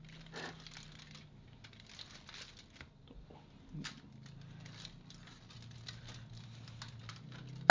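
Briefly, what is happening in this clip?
Aluminium foil crinkling and a knife and fork scraping and clicking on a plate as food is cut.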